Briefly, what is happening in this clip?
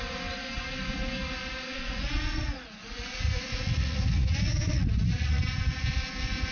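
RG 106 drone's propellers and motors whining steadily in a hover.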